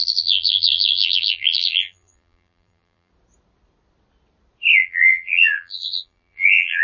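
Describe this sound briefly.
Common blackbird singing.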